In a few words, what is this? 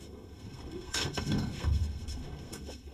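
knocks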